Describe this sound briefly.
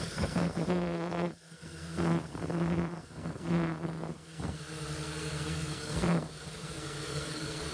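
Quadcopter drone's electric motors and propellers whining close up, a steady multi-tone hum whose pitch shifts as the drone manoeuvres.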